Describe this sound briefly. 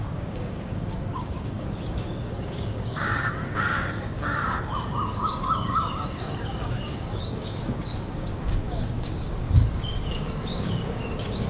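Birds calling: many short, quick chirps repeat through most of the stretch.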